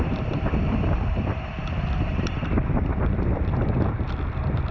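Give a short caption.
Steady wind rushing over a bicycle-mounted action camera's microphone as a racing bike moves at speed.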